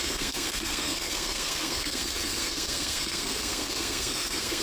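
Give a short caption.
Water running steadily in a continuous flowing hiss.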